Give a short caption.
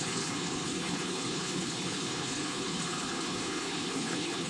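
BR Standard Class 5 4-6-0 steam locomotive 73156 running along the line, heard from the front of the engine: a loud, steady, even running noise with no distinct beats or changes.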